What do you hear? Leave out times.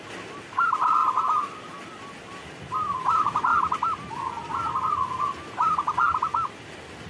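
Zebra dove (perkutut) cooing.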